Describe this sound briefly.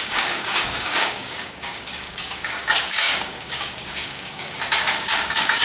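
Irregular clicks, knocks and metallic clinks of camera and film-lighting gear being handled during setup, with a few sharper knocks standing out.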